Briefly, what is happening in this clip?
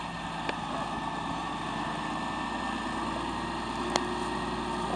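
Fendt tractor engine running steadily under load, pulling a Kaweco slurry tanker with a rear incorporation implement across a stubble field.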